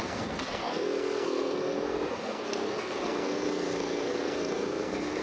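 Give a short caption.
Go-kart engine heard close up from on board, pulling hard along the straights.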